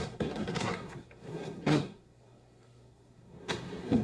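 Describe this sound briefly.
Plastic freezer basket rattling and knocking as it is seated on its track in a Samsung refrigerator's freezer drawer.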